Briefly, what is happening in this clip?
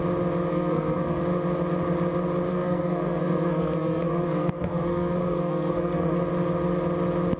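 Multirotor drone's electric motors and propellers humming steadily in a hover, a constant multi-tone whine with no change in speed.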